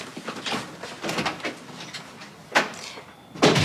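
Footsteps and a back door being opened and shut: a few light knocks, a sharp click about three seconds in, and a heavier thud near the end as the door closes.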